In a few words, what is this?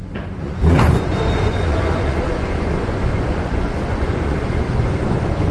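elevator door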